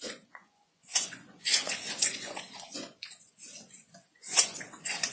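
A monkey biting into and chewing crisp fruit slices, in a series of short crunches that begin about a second in, with the loudest bites near the middle and near the end.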